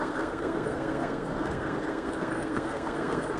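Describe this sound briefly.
Fat tires of an electric mountain bike rolling fast over a dirt trail, with wind rushing over the microphone and a low steady hum underneath.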